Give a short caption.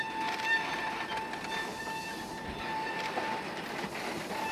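A two-foot-gauge steam train of wagons rolling past on a curve, wheels clicking over the rail joints.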